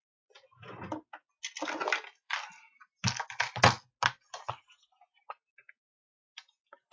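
Handling noise on a tabletop: rustling and scraping, then a quick run of hard plastic clicks and knocks about three seconds in as a clear plastic screwdriver-bit case is picked up, followed by a few faint clicks.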